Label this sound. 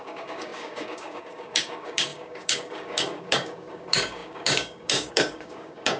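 hammer on anvil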